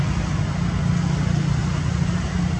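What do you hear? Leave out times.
Steady low rumble with an even hiss above it.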